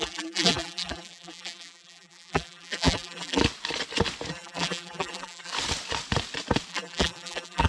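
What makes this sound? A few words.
brush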